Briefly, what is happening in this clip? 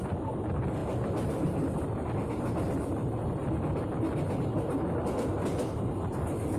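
Blora Jaya passenger train running at speed: a loud, steady rumble of wheels on the rails, heard from an open carriage window.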